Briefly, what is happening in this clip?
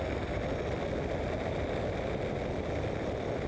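Apollo Jet Star flexwing microlight trike in steady level flight: its pusher engine and propeller run at a constant cruise setting, blended with wind rushing over the on-board microphone, unchanging throughout.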